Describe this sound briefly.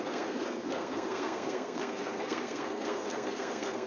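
Dense, continuous rattling from the rattles of a large troupe of Mexican dancers, many rattles shaken at once, loud throughout.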